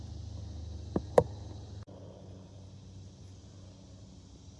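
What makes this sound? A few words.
clicks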